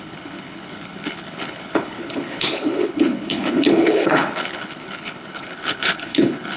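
Hand handling the test bench's wiring and control board: a cluster of sharp clicks and rustling over about two and a half seconds, then one more click. The motor and propeller are not running.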